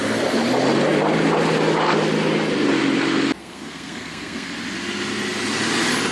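BMW X5 E53 3.0d's turbodiesel straight-six revving hard as the SUV slides sideways through snow, with the tyres churning snow. About halfway through the sound drops suddenly to a fainter, distant engine note that slowly grows louder as the car comes back.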